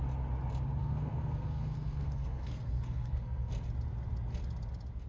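Road and engine noise inside a moving vehicle's cabin: a steady low rumble that drops to a quieter hum about five seconds in.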